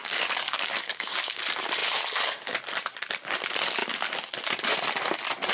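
Plastic blind bag crinkling and crackling as hands handle it, a dense, irregular crackle throughout.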